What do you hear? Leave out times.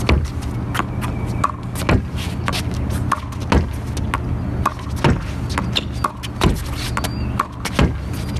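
Tennis balls struck with a racket on an outdoor hard court.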